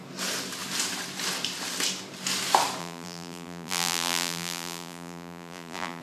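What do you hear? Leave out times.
Hands handling craft materials: several stretches of rustling.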